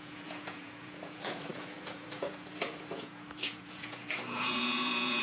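An electric chainsaw-chain sharpener is handled with a few clicks and knocks. About four and a half seconds in, its grinding-wheel motor switches on and runs with a steady high whine.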